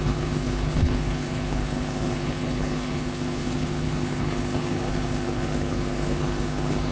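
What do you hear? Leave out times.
Steady electrical mains hum with a faint hiss, from the recording's audio chain.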